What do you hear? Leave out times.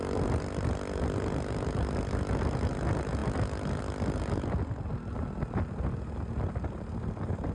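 Four-stroke scooter engine running through a straight-through Akrapovič-replica slip-on muffler, heard close at the exhaust while riding.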